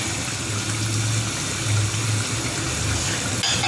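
Mutton curry sizzling in an aluminium pot on a gas burner, a steady hiss, with a ladle stirring it at the start and a brief clatter near the end.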